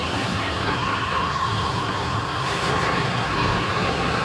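Vehicle engine running steadily while driving along an unpaved dirt road, with road noise and a faint steady whine.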